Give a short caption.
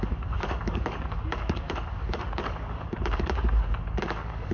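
Multi-shot firework cake firing a rapid barrage.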